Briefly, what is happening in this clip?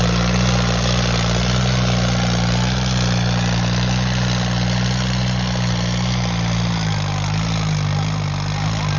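A modified 60 hp John Deere tractor's diesel engine running hard and steady under heavy load while it drags a chained weighted sled.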